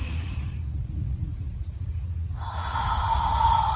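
A woman breathing audibly between cues: a faint breath in at the start, then a long breath out from about two and a half seconds in, over a low steady hum.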